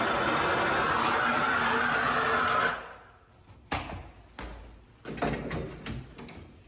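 Hand-held MAP gas torch burning with a steady hiss while it heats a copper fitting for soldering. The hiss stops abruptly about two and a half seconds in. A few light clicks and knocks follow.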